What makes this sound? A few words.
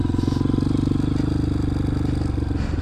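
dirt bike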